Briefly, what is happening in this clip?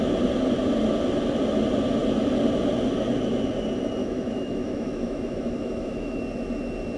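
U-2's jet engine and airflow noise heard inside the cockpit during the takeoff run and initial climb: a steady, loud rush with a constant high whine.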